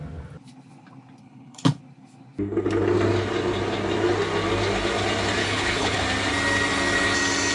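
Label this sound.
stand mixer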